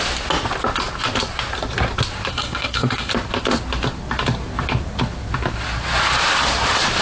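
Quick-Grip one-handed bar clamp being pumped tight on a plastic tail light housing: a run of light, irregular ratchet clicks from the trigger, with a soft rustle near the end.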